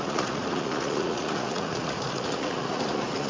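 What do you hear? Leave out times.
Roco class 50 model steam locomotive running along sectional track: a steady rolling rumble of its motor and wheels.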